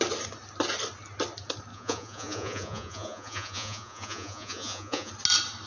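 Metal slotted spoon scraping and clinking against an aluminium pan in irregular strokes as rice flour is stirred into boiling jaggery water to keep it from lumping. A steady low hum runs underneath.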